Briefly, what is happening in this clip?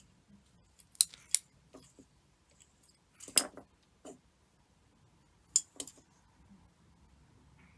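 Irregular small clicks and rustles of hands working tatting: plastic tatting shuttles tapping and the thread being handled and drawn through.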